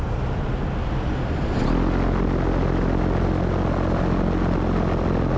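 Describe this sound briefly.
Paramotor engine and propeller running steadily in flight.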